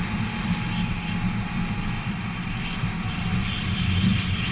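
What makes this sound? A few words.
car engine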